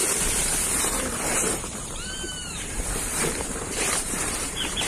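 A single animal call about two seconds in, a clear pitched cry that rises and then falls, lasting under a second, over faint rustling.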